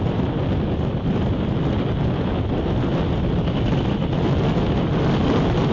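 Strong wind blasting the camera's microphone: a loud, steady low rumble.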